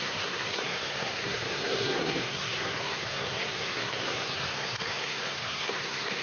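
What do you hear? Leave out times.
Steady rush of flowing stream water.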